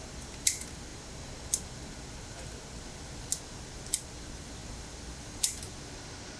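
Steel kitchen scissors snipping through a mud crab as it is cleaned: five crisp, sharp snips at uneven intervals, over a faint low steady hum.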